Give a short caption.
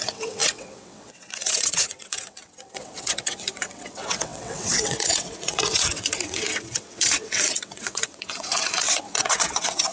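Hands peeling the paper backing off adhesive tape strips and handling an aluminium-foil bubble-insulation sheet: irregular crinkling and crackling with many small clicks.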